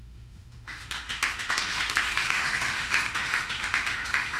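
Audience applauding, beginning about a second in.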